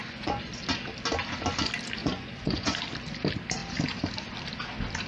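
Bare hands squishing and rubbing a wet seasoning paste into raw chicken pieces in a metal bowl: irregular wet squelches with an occasional sharper click.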